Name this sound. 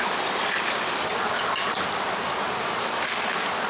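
clicks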